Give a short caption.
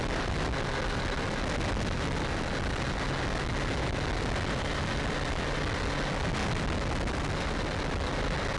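BMW K1200R Sport's inline-four engine running steadily at road speed, heavily mixed with wind rush over the bike-mounted microphone.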